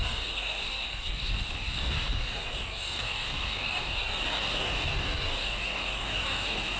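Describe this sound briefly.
Wind buffeting the microphone in irregular low gusts, over a steady high-pitched fluttering hiss.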